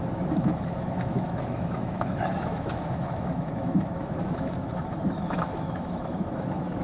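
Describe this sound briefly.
Golf cart driving slowly on a paved lane: steady running and tyre noise, with a few light knocks and rattles from the cart along the way.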